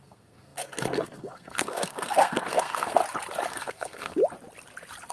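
A plastic toy car being washed by hand in a basin of muddy, soapy water: irregular splashing and dribbling that starts about a second in and fades near the end.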